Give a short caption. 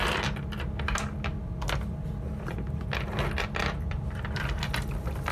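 Loose ELNA 680 µF 35 V aluminium electrolytic capacitors clicking and clattering against each other and the tabletop as hands rake through the pile.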